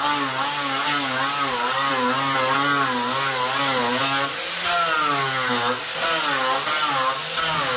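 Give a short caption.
Electric angle grinder with a sanding disc sanding wooden wall planks.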